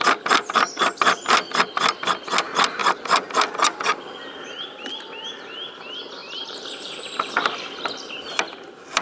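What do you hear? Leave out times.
Böker Plus Sanyougo kitchen knife chopping vegetables on a plastic board.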